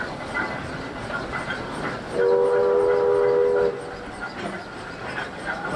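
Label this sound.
steam whistle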